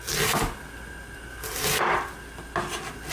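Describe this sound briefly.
Kitchen knife (a crinkle-cut blade) slicing onion, chili peppers and cabbage on a bamboo cutting board.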